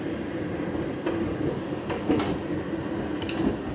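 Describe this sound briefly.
Front-loading washing machine tumbling its drum during a rinse, water sloshing around the laundry, with irregular clicks and knocks.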